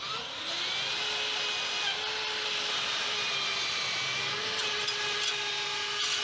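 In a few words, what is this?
angle grinder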